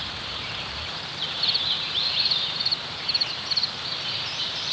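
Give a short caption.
Outdoor field ambience.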